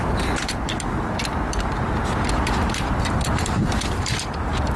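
Metal tent poles clinking and rattling as they are gathered and packed into a bag, in many short sharp clicks. A steady road-traffic rumble runs underneath, and a single dull thump comes about four seconds in.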